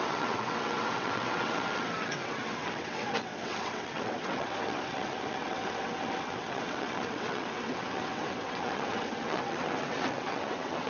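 Ogoya Railway DC121 narrow-gauge diesel locomotive running, heard from its cab: steady engine and running-gear noise. A faint whine slides down in pitch about two and a half seconds in, and a sharp click comes about three and a half seconds in.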